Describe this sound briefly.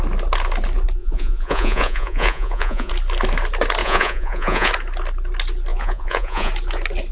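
Stage handling noises: a large cloth sheet rustling as it is spread and gathered.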